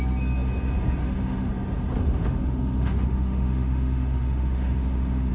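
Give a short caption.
Yokohama Municipal Subway 3000A train with Mitsubishi GTO-VVVF inverter control: a steady low hum with several fixed tones.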